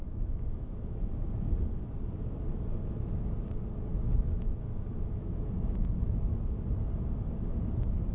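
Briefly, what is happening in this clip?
Ford Mondeo ST220 heard from inside the cabin while cruising: a steady low rumble of road and tyre noise, with the 3.0 V6 running quietly under light load.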